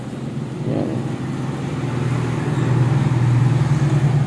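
A motor vehicle's engine running, a low steady hum that grows louder toward the end.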